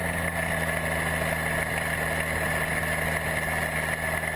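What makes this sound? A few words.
vehicle engine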